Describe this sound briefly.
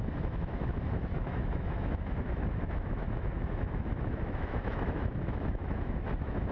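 Motorcycle riding along at steady speed, heard as a steady rush of wind on the microphone with the engine running underneath.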